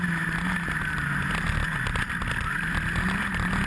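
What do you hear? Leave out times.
Onboard sound of a USAC midget race car's engine at race pace on a dirt oval.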